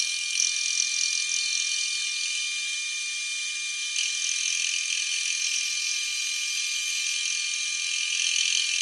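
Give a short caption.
Round column milling machine running a homemade fly cutter through a facing cut on a Cummins 5.9 cast iron exhaust manifold, milling it flat.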